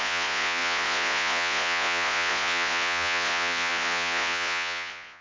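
Audience applauding, then fading out about a second before the end.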